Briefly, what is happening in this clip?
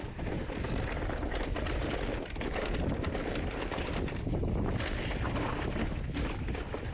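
Full-suspension Orbea Wild e-mountain bike descending a steep trail: tyres rumbling over rough ground, with constant knocks and rattles from the bike and wind buffeting the microphone.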